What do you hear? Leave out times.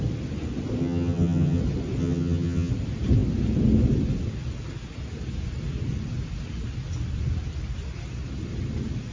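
A long roll of thunder over steady rain.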